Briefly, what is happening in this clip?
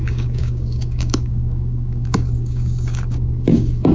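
Trading cards and a plastic card sleeve being handled: a scattering of short, sharp clicks and taps as cards are slid, flipped and set on the table, over a steady low hum.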